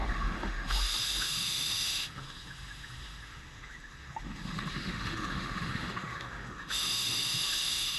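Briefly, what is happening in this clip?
Scuba diver breathing underwater through an open-circuit regulator.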